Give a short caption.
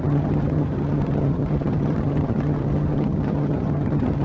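Boeing 737-800 cabin noise during the climb after takeoff: the CFM56-7B engines and the rushing airflow give a steady, loud, low rumble heard from a window seat.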